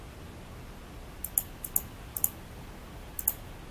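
Four pairs of faint, sharp clicks at a computer, from about a second and a half to three and a half seconds in, over near silence, as the presentation is moved on to the next slide.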